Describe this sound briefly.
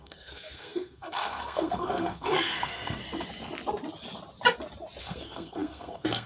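Pelleted chicken fattening feed pattering out of a plastic bag into a round feeder, with sharp taps of chickens pecking at the pellets.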